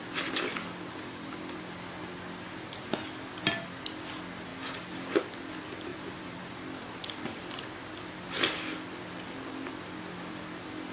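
A spoon clicks against a bowl several times as someone eats spoonfuls of cold pea-starch jelly, with short eating noises near the start and about eight and a half seconds in. A steady low hum runs underneath.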